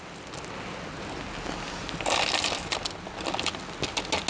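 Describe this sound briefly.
Orchid potting mix of pine bark chips and limestone gravel handled into a plastic pot by hand.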